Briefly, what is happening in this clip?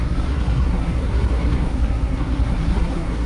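Cabin sound of a 2004 Gillig Advantage transit bus under way.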